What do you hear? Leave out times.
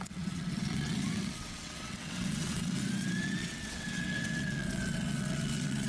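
BMW M57 3.0-litre twin-turbo straight-six diesel in a Volkswagen LT40 van being driven, with a turbo whistle that climbs steadily as it pulls.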